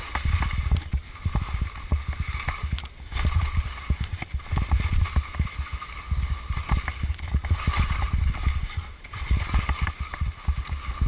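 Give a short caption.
Wind buffeting a GoPro's microphone during a fast telemark ski descent, with telemark skis scraping and chattering over icy, hard snow in many short clicks and rasps. A faint wavering whistle runs underneath.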